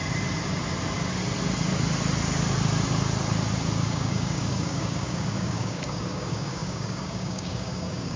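Steady low outdoor rumble, like wind or distant traffic, swelling a little a few seconds in, with a few faint clicks near the end.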